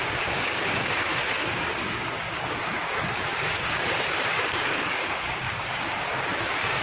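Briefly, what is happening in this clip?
Small waves washing on a gravelly beach.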